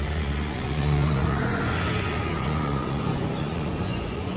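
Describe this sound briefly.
A flock of birds chirping and twittering in the trees, with short high calls throughout. Cars pass underneath.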